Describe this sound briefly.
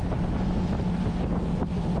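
Small fishing boat's engine running steadily with a constant low hum, under heavy wind noise on the microphone.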